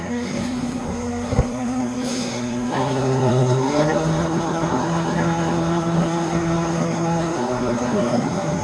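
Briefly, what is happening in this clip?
A steady, even-pitched hum.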